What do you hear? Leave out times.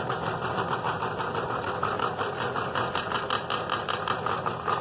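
Scroll saw running and cutting through a thick wooden blank, its blade stroking up and down in a fast, steady rhythm.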